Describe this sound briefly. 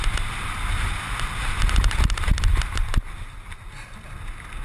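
Wind buffeting the camera microphone on a Scott Scale 29er hardtail mountain bike descending a forest singletrack, with the tyres rolling over leaves and dirt and the bike rattling over rough ground.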